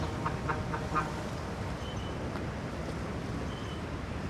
Al-Qahira, Ägypten - metal & wind
recorded during a soundArtWorkShop held by ludger hennig + rober rehnig @ GUC activityWeek 2012 with:
nissmah roshdy, amira el badry, amina shafik, sarah fouda, yomna farid, farah.saleh, alshiemaa rafik, yasmina reda, nermin mohab, nour abd elhameed
recording was made with:
2 x neumann km 184 (AB), sounddevice 722